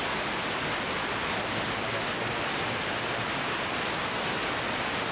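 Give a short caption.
Loud, steady rushing hiss with no pitch or rhythm.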